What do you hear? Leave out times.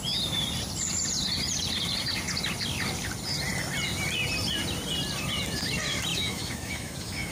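Small songbirds chirping and singing in many short notes, over a steady low background rumble.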